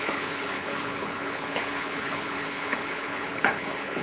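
Onion, garlic and ginger spice paste with a splash of water sizzling steadily in oil in a non-stick pan while being cooked down. A wooden spatula stirs and scrapes it, knocking against the pan a few times, loudest about three and a half seconds in.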